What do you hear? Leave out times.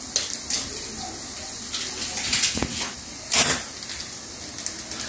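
Cooking handling sounds: a steel slotted spoon clinking and scraping in an aluminium kadai of thick masala.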